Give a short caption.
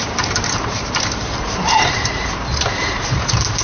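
Scattered small clicks and light metallic rattles of hands working on bicycle handlebars while a cork grip is pushed on by the brake lever.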